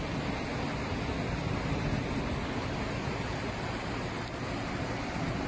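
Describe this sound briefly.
Steady noise of heavy rain and running water.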